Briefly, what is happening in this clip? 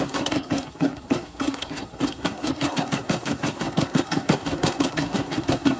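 Brother SE425 embroidery machine stitching out a design.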